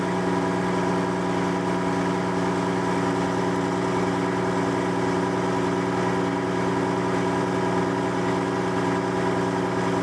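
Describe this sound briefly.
Truck engine running steadily while it drives the hydraulics that lift the tipping trailer box on its telescopic cylinder.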